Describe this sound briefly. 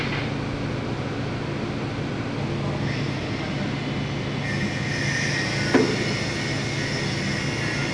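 Forklift engine running with a steady hum while it lowers a tank's turret basket.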